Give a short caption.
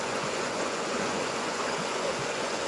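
Steady rushing noise inside an airliner cabin in flight: engine and airflow noise, even and unbroken.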